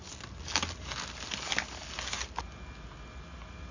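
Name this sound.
plastic bag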